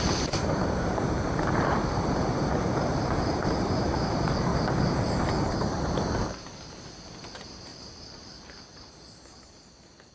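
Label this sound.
insects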